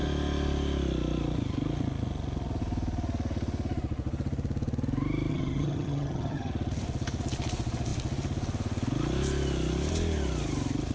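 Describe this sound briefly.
Dirt bike engine running as it is ridden through soft sand and loose stones, the revs dropping and rising again several times.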